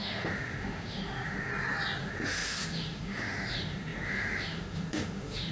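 Birds calling repeatedly in the background. A short rushing noise comes about two and a half seconds in, and a sharp metallic clink about five seconds in as a small steel bowl is set on a steel plate.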